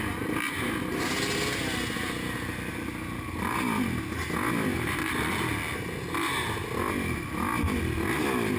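Several motocross dirt bikes, the rider's Yamaha among them, idling and blipping their throttles at the starting gate, their overlapping engine notes rising and falling. Sharp knocks or clatters come about once a second.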